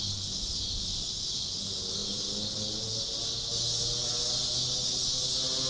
Soundscapes > Nature
Evening Ambience with Cicadas
Field recording of cicadas with light traffic in Gaithersburg, Maryland. Recorded using a RODE microphone and TASCAM recorder in August 2023.
cicadas, field-recording, summer, nature, rode, tascam, evening